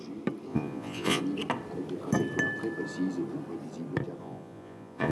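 A run of sharp knocks and glassy clinks that starts abruptly, with a brief thin tone in the middle.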